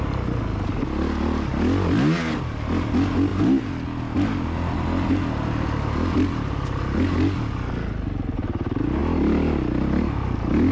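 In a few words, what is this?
dirt bike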